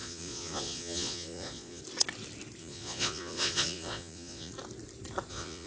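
Hands digging and squeezing through wet mud: faint squelching with scattered small clicks and crackles.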